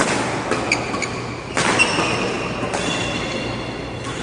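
Badminton rackets hitting a shuttlecock in a rally, sharp cracks at uneven intervals, with short high squeaks of court shoes between the hits.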